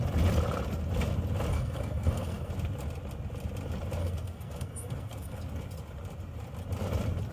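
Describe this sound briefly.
Cab noise of a vehicle driving on a rough, dusty road: steady engine and tyre rumble.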